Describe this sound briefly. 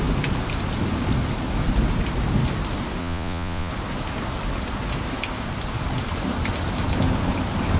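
Steady heavy rain pouring.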